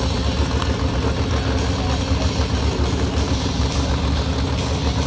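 Burnout car's engine idling with a steady low rumble.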